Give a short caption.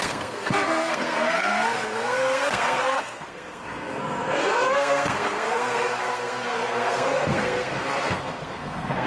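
Nissan GT-R (R35) drift car's engine revving hard through a drift, its pitch repeatedly swooping up and down as the throttle is worked, over sliding, squealing tyres.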